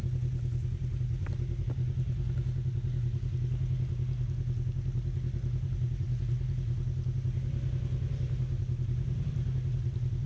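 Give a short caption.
Polaris RZR side-by-side's engine running at a steady idle, a low even drone with no revving, with a few faint clicks over it.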